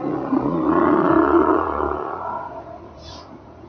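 A person's drawn-out wordless vocal sound close to the microphone, swelling for about a second and fading out about two and a half seconds in.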